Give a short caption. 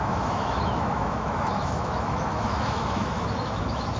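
Steady outdoor background hiss with faint, scattered bird chirps.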